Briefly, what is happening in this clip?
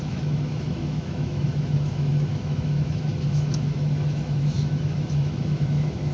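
Steady cabin noise inside a Boeing 737-800 moving on the ground: a continuous low hum from the engines and air conditioning.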